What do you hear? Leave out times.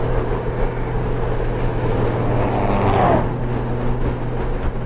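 Honda Gold Wing touring motorcycle running at steady road speed, heard from the rider's seat: a continuous engine drone under rushing wind.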